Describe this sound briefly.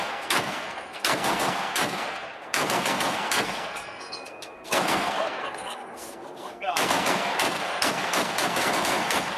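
Browning Automatic Rifle firing on full automatic.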